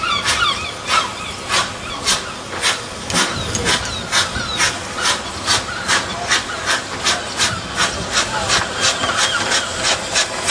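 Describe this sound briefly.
A 15-inch gauge Romney, Hythe & Dymchurch Railway steam locomotive pulling away with its train.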